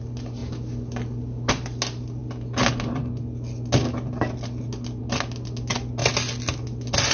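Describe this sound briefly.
Beaten egg and cheese mixture sizzling and crackling in a nonstick frying pan over medium heat, a steady hiss with many small pops, over a steady low hum.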